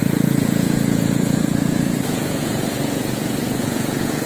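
Small quad bike (ATV) engine running as it drives away over sand; its drone weakens about two seconds in.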